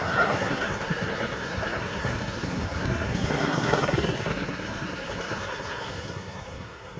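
Freight train's telescopic-hood and sliding-tarpaulin wagons rolling past at close range: a steady rumble and rattle of wheels on the rails, dying away over the last couple of seconds as the end of the train goes by.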